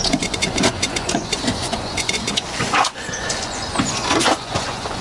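Plastic wiring connector being worked loose and pulled off a vehicle's ignition module: a run of small clicks and rattles, with one sharper click about two and a half seconds in.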